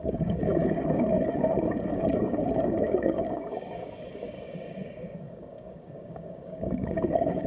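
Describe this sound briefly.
Scuba diver breathing through a regulator underwater.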